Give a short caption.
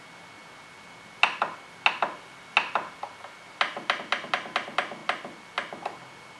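Plastic control-panel buttons of a Canon MF113W laser printer clicking as the arrow keys and OK key are pressed to type a Wi-Fi password: a few single presses.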